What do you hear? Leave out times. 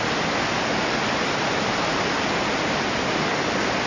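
Whitewater rapids and a ledge drop on a rain-swollen creek, rushing steadily and loudly.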